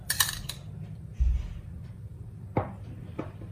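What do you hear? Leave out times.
A steel spoon clinking against a small glass bowl while oil is spooned out and drizzled over food.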